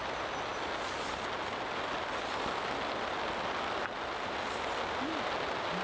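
Heavy rain pouring down on a camping tarp: a steady, dense hiss.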